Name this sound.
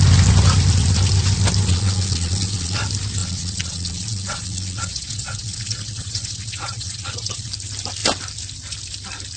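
dripping water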